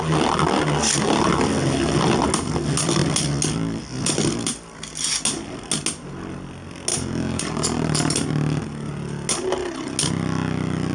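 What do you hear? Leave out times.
Two plastic-generation Beyblade spinning tops, Dragoon G and Apollon, spinning against each other in opposite directions in a clear plastic stadium: a steady whir broken by many sharp clicks as they strike each other.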